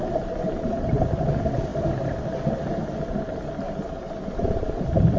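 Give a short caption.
Underwater sound through a waterproof camera housing: an even low rumble with a steady mid-pitched hum.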